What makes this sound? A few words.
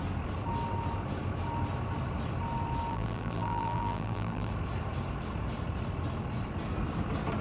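reversing alarm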